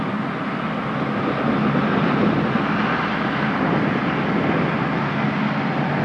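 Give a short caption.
A Marine light armored vehicle (LAV) running steadily while driving on sand, heard from on board.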